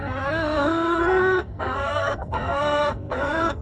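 Hens making drawn-out calls: one long call of about a second and a half, then a run of shorter ones.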